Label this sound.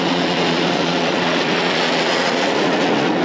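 jet airliner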